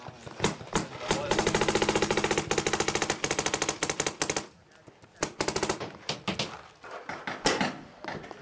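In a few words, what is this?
paintball marker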